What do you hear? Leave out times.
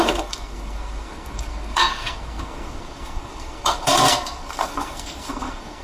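A metal spoon stirring and scraping in a stainless steel mixing bowl.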